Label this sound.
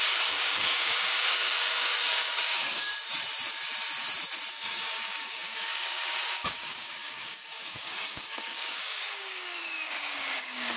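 mitre saw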